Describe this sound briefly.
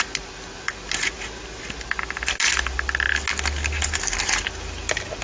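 Hard plastic toy car being pried open by hand: scattered clicks and taps of plastic parts and fingernails.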